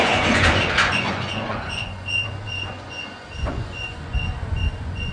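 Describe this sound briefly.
Terex Fuchs MHL350E material handler.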